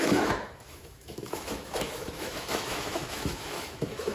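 Cardboard shipping box being opened by hand: packing tape pulled off with a sharp tearing start, then flaps folded back and crumpled packing paper rustling and crinkling as it is pulled out.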